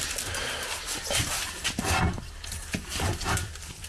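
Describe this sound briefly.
Scattered light knocks and handling sounds as the bead lock ring is worked into place against the wheel rim of a Sherp tire, over a steady low hum.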